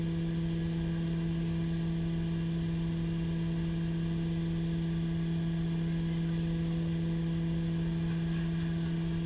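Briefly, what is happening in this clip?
Steady, loud drone of the Short SC.7 Skyvan's twin turboprop engines and propellers heard inside the cabin in flight, a constant low hum with a few steady tones.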